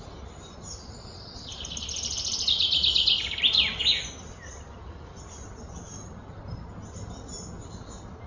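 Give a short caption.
Wild birds calling.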